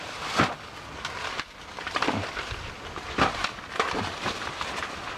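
Dry corn stalks and leaves rustling and crackling in irregular bursts, about one every second, as the plants are handled during a hand harvest.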